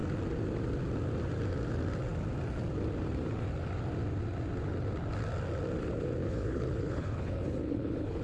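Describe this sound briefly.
Vehicle driving along a road: steady engine and tyre noise that holds at a constant loudness.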